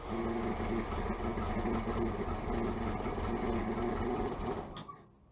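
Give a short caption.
Willys L134 Go Devil four-cylinder flathead engine running on starter fluid.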